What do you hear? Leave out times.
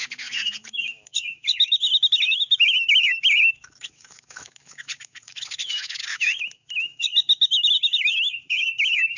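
Silver-eared mesia singing.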